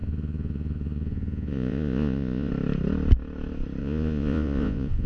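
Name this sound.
dirt bike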